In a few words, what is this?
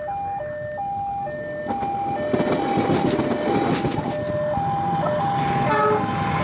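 crossing alarm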